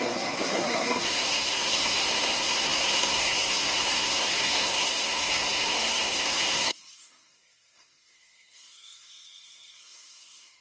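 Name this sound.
power tool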